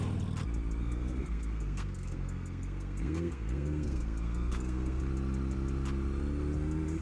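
Motorcycle engine running at low speed, heard from the bike itself, with a quick rev up and back down about three seconds in and a brief dip in pitch near the end.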